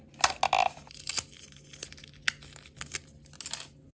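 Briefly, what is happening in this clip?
Close-miked handling of small plastic toy pieces: a light rustling broken by several sharp clicks.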